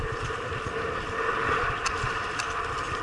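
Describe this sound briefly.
Mountain bike rolling fast downhill on a gravel and dirt track, heard from a helmet-mounted action camera: a continuous rushing tyre noise on loose stones, with scattered knocks and rattles as the bike hits bumps.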